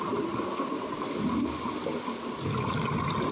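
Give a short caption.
Open-circuit scuba regulator breathing heard underwater.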